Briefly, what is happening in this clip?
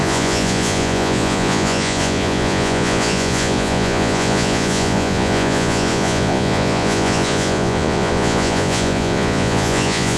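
Freight train of open-top hopper cars rolling past at close range: a steady, loud rumble of steel wheels on rail with recurring clickety-clack as the wheels pass over the track.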